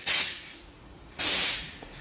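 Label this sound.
spray can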